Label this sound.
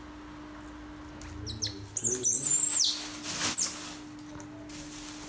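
animal calls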